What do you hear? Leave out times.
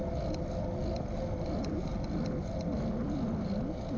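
Steady riding noise from a bicycle on a paved trail: a constant hum over a low rumble of tyres and wind on the microphone.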